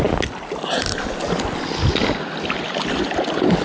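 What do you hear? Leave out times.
Steady rush of a shallow river running over a riffle, with wind on the microphone and a few short knocks and splashes close by.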